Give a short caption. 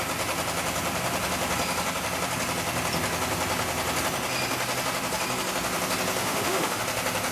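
Toyoda FA450 III CNC horizontal machining center running under power, its spindle turning a small tool with no cut being made: loud steady machine noise with a dense, fast rattle.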